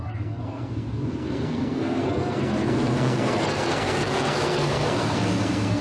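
A pack of dirt-track modified race cars running hard past the listener. The engines grow louder to a peak about three and a half seconds in as the cars pass close by, then fade as they pull away.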